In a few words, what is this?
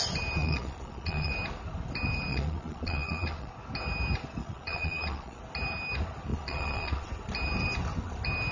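reversing alarm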